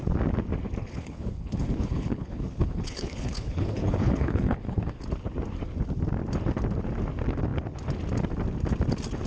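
Wind buffeting the microphone of a handlebar-mounted camera on a mountain bike riding fast down a dirt trail, over a steady rumble of the tyres on the ground. Scattered light clicks and rattles come from the bike throughout.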